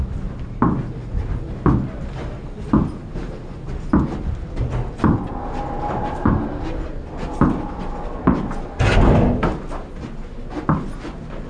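A tennis ball being played with by hand: a sharp knock about once a second, with one louder, longer knock about eight and a half seconds in.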